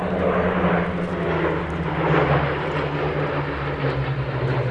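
Two Supermarine Spitfire Mk.1a fighters flying past in formation, their Rolls-Royce Merlin V12 piston engines droning steadily. The drone slides slowly lower in pitch as the aircraft pass.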